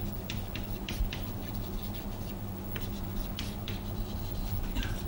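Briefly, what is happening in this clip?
Chalk writing on a blackboard: a string of sharp taps and short scratches as words are chalked up, over a low steady hum.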